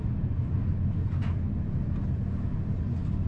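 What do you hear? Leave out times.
Inside the carriage of a Deutsche Bahn ICE 1 high-speed train running over the approach tracks: a steady low rumble of wheels on rail, broken by a handful of sharp clicks as the wheels cross joints and points.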